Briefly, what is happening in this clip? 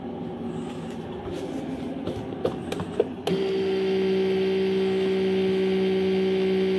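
Kitchen handling sounds with a couple of sharp clicks.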